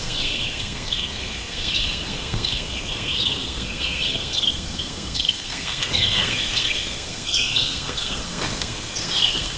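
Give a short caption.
Woodland ambience.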